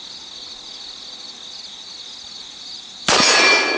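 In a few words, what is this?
revolver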